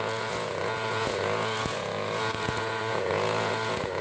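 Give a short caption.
Backpack brush cutter's two-stroke engine, a Koshi 63cc converted from a go-ped motor, running under load as it cuts thick grass. Its pitch rises and falls over and over as the throttle is worked.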